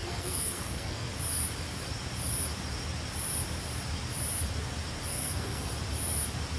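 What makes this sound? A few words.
insect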